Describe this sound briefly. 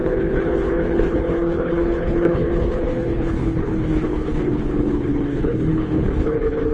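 Sport motorcycle engines running at highway cruising speed, a steady engine drone over wind rush.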